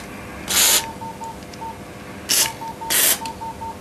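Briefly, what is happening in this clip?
Aerosol penetrating oil sprayed through its straw onto rusted screws to free them.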